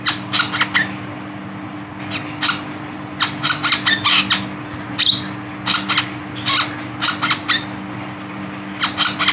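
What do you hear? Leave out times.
Male brown-throated sunbird calling while held in the hand.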